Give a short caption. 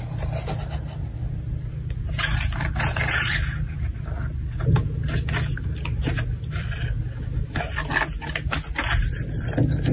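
Sheet of paper being folded and creased by hand: irregular crinkles, rustles and sharp crease crackles, over a faint steady low hum.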